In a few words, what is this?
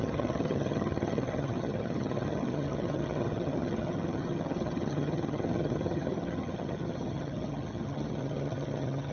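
helicopter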